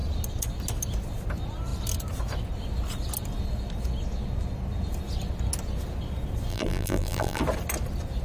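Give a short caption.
Metal hand tools, a wrench and socket extension, clinking and clicking against engine parts in scattered strikes.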